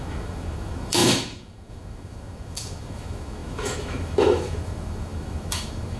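Compound bow shot: a sharp snap as the string is let go by a release aid, about a second in, dying away quickly. A few light clicks and knocks of handling follow as the bow is lowered and the next arrow is nocked.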